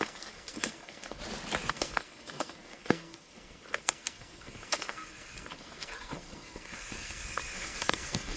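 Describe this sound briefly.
Mountain bike rattling over a rough dirt trail: irregular sharp clicks and knocks from the frame and drivetrain over a steady rush of riding noise.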